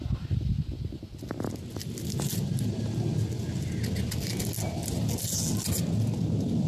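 Dry, papery onion skin crackling and tearing as it is peeled off an onion with a knife: a run of small crisp crackles and rustles starting about a second in, heaviest a little before the end.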